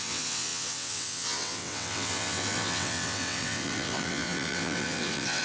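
Steam tank locomotive L 507 and its carriages moving slowly past: a loud, steady hiss of steam over a low, steady hum, with two sharp clicks, the second and louder near the end.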